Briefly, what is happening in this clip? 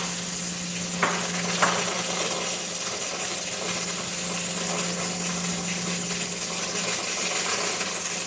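Pressure cooker on a lit gas burner: a steady hiss with a low hum underneath.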